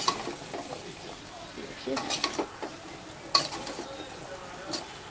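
A spatula stirring potato and cauliflower pieces with ground spices in a metal kadhai of hot mustard oil, frying with a low sizzle. A few sharp clinks and scrapes of the spatula against the pan come through, a cluster of them about two seconds in.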